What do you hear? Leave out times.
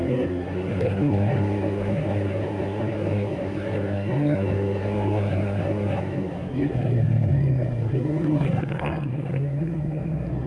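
Yamaha Vega underbone motorcycle's single-cylinder four-stroke engine running steadily while it carries a load uphill.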